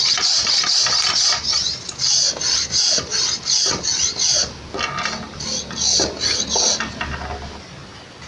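Mini hand air pump being handled and pulled apart, its plastic and metal parts scraping and rubbing against each other as its hose is drawn out. A run of short, irregular rasping scrapes that stops about six and a half seconds in.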